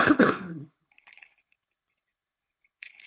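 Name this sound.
cough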